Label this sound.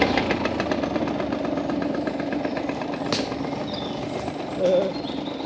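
motorcycle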